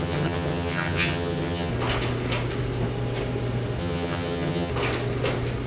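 Sheets of paper rustling in brief, irregular strokes as they are handled and turned, over a steady low room hum.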